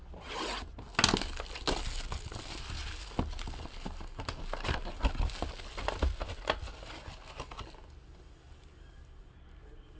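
Plastic wrapping on a trading-card box being torn and crinkled off, with the box being pulled open, busiest for the first eight seconds. Near the end it gives way to quieter handling of a clear plastic card holder.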